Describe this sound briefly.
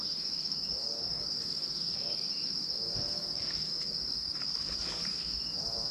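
Insects trilling: one unbroken high-pitched chorus.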